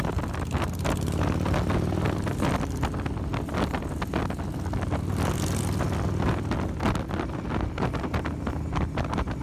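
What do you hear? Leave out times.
Motorcycle engine running on the move, a steady low rumble, with wind buffeting the microphone in gusts.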